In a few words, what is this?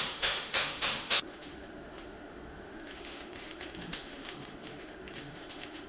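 knocking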